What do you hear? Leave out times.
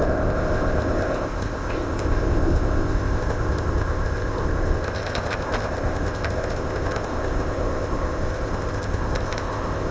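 Car driving on a wet road, heard from inside the cabin: engine running under tyre and road noise.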